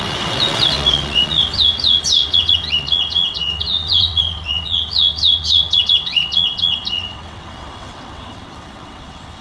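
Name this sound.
songbird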